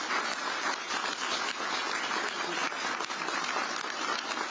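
A crowd applauding, with many hands clapping in a dense, steady patter.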